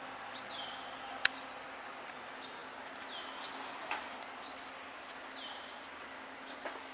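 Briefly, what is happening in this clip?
Outdoor ambience.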